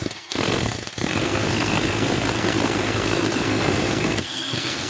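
Hammer drill boring into a concrete block wall with a masonry bit: a really loud, high-pitched hammering grind. It falters twice in the first second, then runs steady and eases a little near the end.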